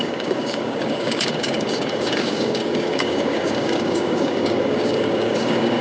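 Cabin noise inside an Audi A4 Avant TDI on the move: steady diesel engine and tyre road noise, with the engine note rising a little in the second half as the car picks up speed. A few sharp clicks cut through, the loudest about one and a half seconds in.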